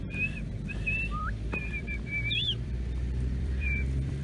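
A shepherd whistling to call his sheep: a string of short, high, mostly level notes, with a couple of quick upward glides, over a low steady rumble.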